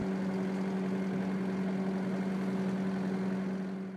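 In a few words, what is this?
skid steer engine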